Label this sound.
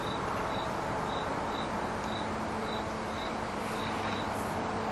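cricket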